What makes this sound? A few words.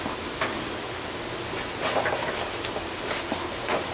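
hand tool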